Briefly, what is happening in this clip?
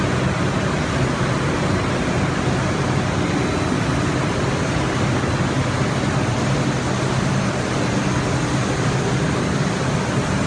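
Loud, constant noise of a cotton spunlace production line and its air-handling fans and ductwork running: an even rush with a steady low hum underneath.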